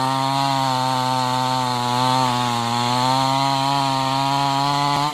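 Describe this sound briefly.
Tuned-up New West 588 two-stroke chainsaw at full throttle, cutting into a hardwood tree trunk.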